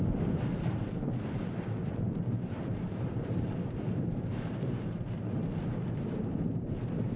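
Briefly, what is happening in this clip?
Typhoon Hagibis's wind and driving rain buffeting the microphone.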